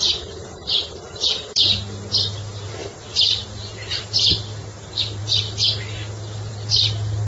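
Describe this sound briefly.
Sparrows chirping.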